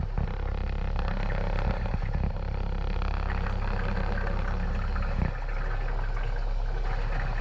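Steady motor and propeller rumble of a mini sub heard underwater, with the crackle of air bubbles streaming from a diving helmet. The low rumble eases a little about five seconds in.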